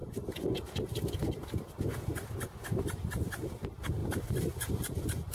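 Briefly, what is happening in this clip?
Hooves of a quarter horse mare and a person's footsteps crunching in snow as they walk, a quick, uneven run of crunches, with wind rumbling on the microphone.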